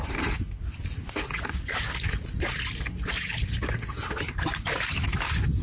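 Water sloshing and splashing in a plastic bucket as muddy eggs are rinsed by hand, a run of small splashes and knocks.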